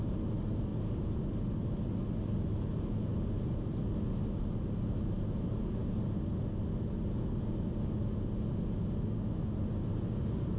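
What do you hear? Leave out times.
Steady driving noise of a car cruising at motorway speed: tyre and road noise with a low engine hum, even throughout.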